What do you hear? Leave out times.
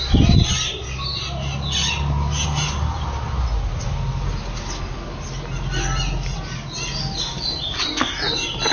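Birds chirping in the background.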